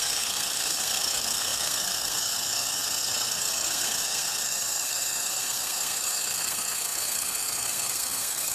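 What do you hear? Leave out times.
3000 W handheld laser welder welding 6 mm stainless steel plate.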